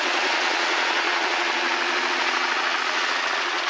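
Old Mitsubishi Lancer's engine held at steady high revs while a drive wheel spins in a burnout, with the tyre smoking against the ground. The revs cut off near the end.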